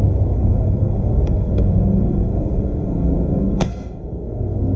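An Artemis M22 PCP air rifle with a built-in baffled shroud is dry-fired with no pellet loaded, giving one sharp, short shot about four seconds in. A steady low hum runs underneath.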